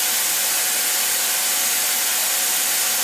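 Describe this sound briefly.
Dyson stick vacuum cleaner running, a steady rushing hiss with a steady whine, pulling vacuum on a restored Stewart vacuum fuel tank during a bench test with water.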